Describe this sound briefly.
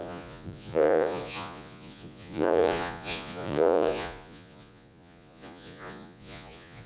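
Muzzled Rottweiler barking: four loud barks, spread unevenly, with a longer gap before the last.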